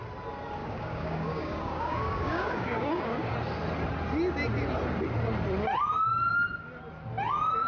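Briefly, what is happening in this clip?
Fire vehicle siren sounded in short bursts.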